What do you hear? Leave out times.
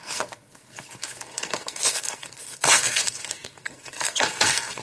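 Foil-wrapped trading card packs crinkling and a cardboard hobby box being handled as its lid flap is opened and the packs are pulled out. It comes as a series of short, faint crackles.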